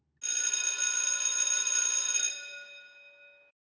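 A loud electric bell ringing, with many steady ringing tones, starting about half a second in. It dies away after about two seconds and cuts off shortly before the end.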